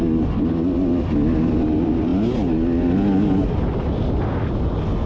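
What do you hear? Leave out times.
Beta enduro motorcycle's engine running under changing throttle while riding a dirt track, its note rising and falling, over a steady rough hiss of wind and tyre noise.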